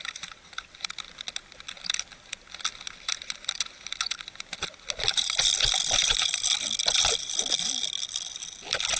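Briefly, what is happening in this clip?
Underwater camera audio of a trolled lure.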